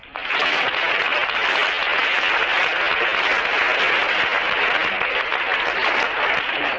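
A click, then a steady hiss of noise on the old film's soundtrack with no clear tones, which cuts off abruptly near the end.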